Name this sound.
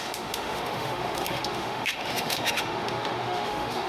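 eggs cracking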